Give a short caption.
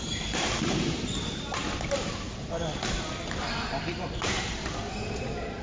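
Badminton rackets striking a shuttlecock during a doubles rally: sharp cracks at irregular intervals, ringing in a large hall, with people's voices talking and calling out at times.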